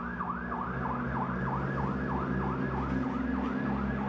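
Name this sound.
siren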